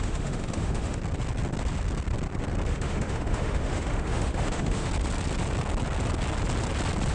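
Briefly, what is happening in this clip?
Heavy wind rushing over the microphone of a BMW R1200GS Adventure at road speed, with the bike's boxer-twin engine running underneath.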